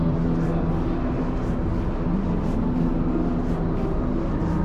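Steady low mechanical hum with a droning tone that shifts slightly in pitch, under faint even ticks about two or three a second.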